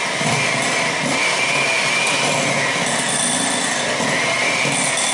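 Electric hand mixer running with its beaters in a bowl, creaming cream cheese; the motor's whine rises and falls a little as it works and stops near the end.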